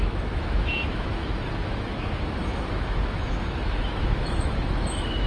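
Steady low rumble and hiss of airport background noise: distant jet engines across the airfield, with a brief high chirp about half a second in.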